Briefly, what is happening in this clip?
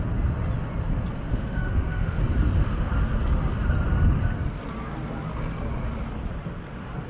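Farm tractor engines running as wrecked banger cars are dragged off the track, with voices in the background. The sound changes abruptly a few times.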